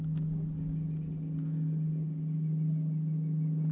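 Steady electric hum from a small motor on the bass boat, holding one even pitch, with a couple of faint ticks near the start.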